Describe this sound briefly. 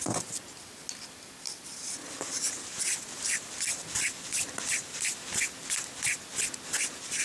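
Small metal clicks and scrapes of an Allen wrench turning set screws into the plastic gearbox housing of a cordless drill motor, in irregular runs of quick ticks.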